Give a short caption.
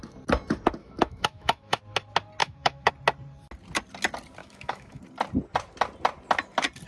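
Slater's hammer driving copper nails into roofing slates.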